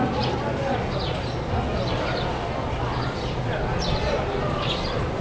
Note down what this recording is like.
Small village, The sound of the kitchen, birds sound, Zoom H2n MS +XY